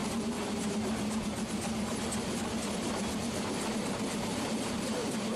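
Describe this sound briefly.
Narrow-gauge steam train running, heard from a coach of the same train: a loud, steady rumble of wheels on the rails, with a constant low hum and faint repeated clicks.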